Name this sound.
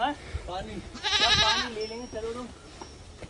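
animal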